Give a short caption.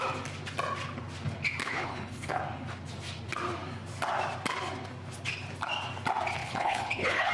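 Pickleball paddles hitting a hard plastic ball in a long rally: many sharp pops, going back and forth over the net.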